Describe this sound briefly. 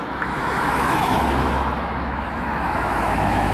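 A race convoy of a police motorcycle and team support cars passing close by on the road, with engine and tyre noise.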